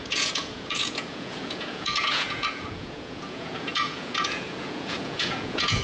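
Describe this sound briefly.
Socket wrench and long extension working around the clutch pressure-plate bolts: scattered sharp metal-on-metal clinks with a short ring, at irregular spacing.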